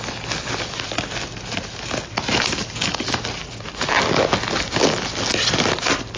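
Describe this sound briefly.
White glove-shaped hand mask pack crinkling and rustling as it is handled and worked onto a hand, in bursts full of sharp crackles.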